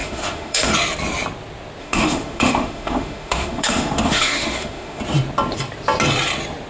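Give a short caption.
A metal spoon stirring and scraping around the inside of a stainless steel pot, with irregular clinks against the bottom and sides, working the lumps of instant coffee into the liquid.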